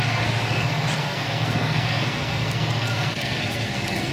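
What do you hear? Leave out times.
Large river towboat's diesel engines running with a steady low rumble, laboring under the load of a heavy barge tow pushing upstream.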